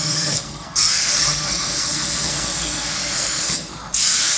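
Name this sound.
paint sprayer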